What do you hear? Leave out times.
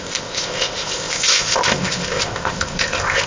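A knife cutting raw beef leg meat on a metal platter, with scattered knocks, clicks and wet tearing sounds of the meat being worked.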